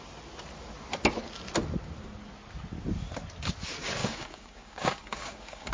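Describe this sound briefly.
Clicks and knocks of the car's door and cabin being handled.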